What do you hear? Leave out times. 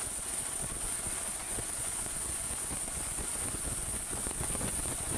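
Engine-driven band sawmill running under load as its blade cuts lengthwise through a rain tree (saman) slab.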